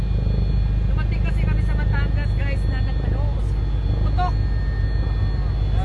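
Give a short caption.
Helicopter heard from inside the cabin: a loud, steady drone of engine and rotor that holds at an even level throughout.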